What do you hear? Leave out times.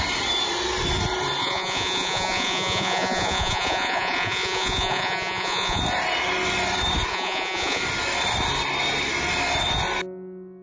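Electric hand mixer running steadily, its beaters churning butter, egg yolks and sugar into the base dough for cookies, with occasional knocks.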